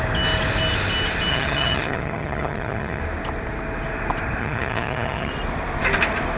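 New Flyer XDE40 diesel-electric hybrid bus idling with a low rumble and a steady mid-pitched hum. A run of short high warning beeps, about three a second, sounds from about half a second to one and a half seconds in, then a single longer beep about four and a half seconds in, and a few clicks near the end.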